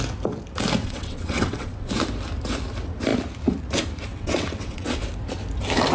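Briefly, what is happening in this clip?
Hands pressing and squishing slime with a cracking crust, giving dense crackling and crunching.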